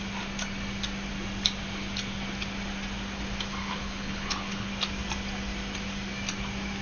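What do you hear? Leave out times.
Eating by hand from a steel bowl of watered rice: irregular small clicks from chewing and fingers working the rice, over a steady low hum.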